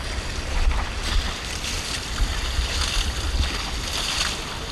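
Water splashing in a shallow river as buckets of water are thrown over an elephant, with wind rumbling on the microphone and two sharper knocks in the first second and a half.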